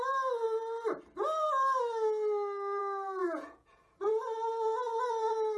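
Great Dane howling and whining in three long drawn-out cries, each wavering and then sliding down in pitch as it ends.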